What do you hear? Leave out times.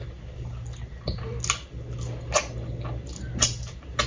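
Close-up chewing of a bite of garlic naan with saag paneer.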